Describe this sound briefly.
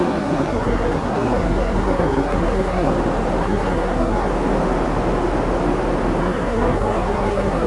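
A train running steadily: a constant loud rushing noise with a low hum underneath, unchanging throughout.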